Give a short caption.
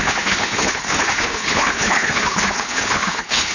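A GEU40 diesel-electric locomotive sounds its multi-tone horn as it passes at speed.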